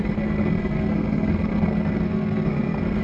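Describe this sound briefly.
Steady engine drone with a low hum, as heard from the helicopter the aerial shots are taken from.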